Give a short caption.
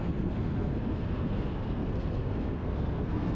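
A car driving at a steady pace: a constant rumble of engine and tyre noise on the road.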